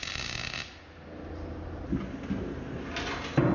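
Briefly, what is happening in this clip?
Metalworking on a steel excavator bucket.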